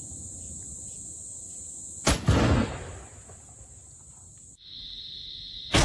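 Two gunshots from a desi topidar gun, a homemade percussion-cap muzzleloader firing shot, about four seconds apart. Each is a sharp blast followed by a rumbling tail that dies away over about a second.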